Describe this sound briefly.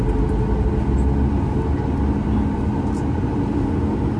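Cabin noise of a Boeing 737 MAX 8 taxiing, heard from a window seat over the wing: its CFM LEAP-1B engines running at taxi power over a steady low rumble, with scattered faint clicks.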